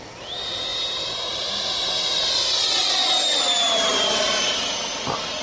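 69 mm electric ducted fan of a model F-104 Starfighter jet (Wemotec Minifan with a Typhoon 2W20 motor on a 4S LiPo) whining in flight. The high whine rises sharply in pitch about half a second in, grows louder as the jet flies past, then drops in pitch and fades as it moves away. A brief click near the end.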